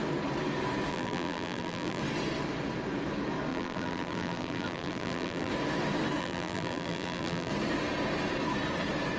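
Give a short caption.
Freight cars of a Norfolk Southern train rolling steadily past a grade crossing: a continuous rumble and rattle of steel wheels on the rails, even in level throughout.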